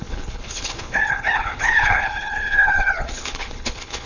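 A rooster crowing once: a few short notes, then a long held note that falls away, about two seconds in all. A few soft clicks follow near the end.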